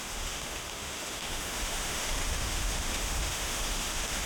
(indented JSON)
{
  "title": "Berlin, Tempelhofer Feld - wind in oak bush",
  "date": "2020-02-28 14:10:00",
  "description": "windy Winter day, wind in an small oak tree, dry leaves rattling in the wind\n(SD702, Audio Technica BP4025)",
  "latitude": "52.48",
  "longitude": "13.40",
  "altitude": "39",
  "timezone": "Europe/Berlin"
}